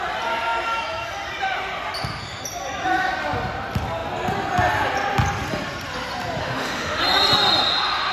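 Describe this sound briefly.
A basketball being dribbled on a gym floor, with repeated thumps, under the voices of players and spectators calling out.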